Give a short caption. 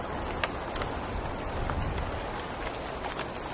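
Heavy rain falling, a steady hiss with scattered sharp taps of drops.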